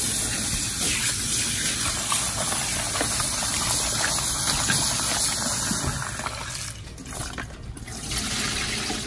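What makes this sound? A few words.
water tap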